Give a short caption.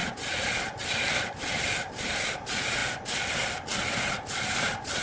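Turning gouge cutting a spinning wooden lathe blank: a steady, loud scraping hiss of wood being peeled away.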